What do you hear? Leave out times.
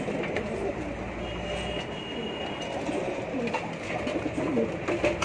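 A flock of domestic high flyer pigeons cooing in their loft: many overlapping low coos.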